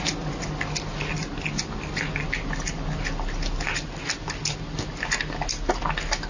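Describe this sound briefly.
A cat chewing and biting crumbly food close to the microphone: a dense, irregular run of small wet clicks and smacks as it eats off a hard surface.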